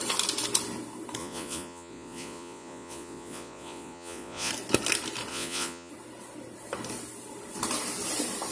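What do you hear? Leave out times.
Powdered starch in a cast-iron skillet being pressed and smoothed flat by hand, giving irregular crunching, scraping and tapping sounds.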